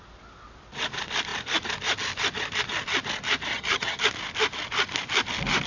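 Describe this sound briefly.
Bahco Laplander folding saw cutting through wood for kindling, in quick back-and-forth strokes.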